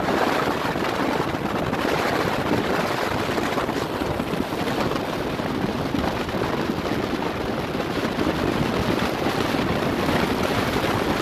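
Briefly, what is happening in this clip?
Steady rush of wind on the microphone over a bass boat's outboard motor running at speed across choppy water.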